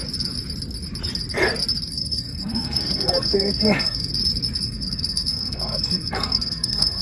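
Insects chirring steadily on one unbroken high note, with a few short scrapes scattered through.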